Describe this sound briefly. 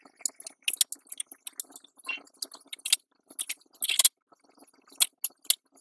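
Plastic LEGO bricks being handled and pressed together: irregular small clicks and rattles.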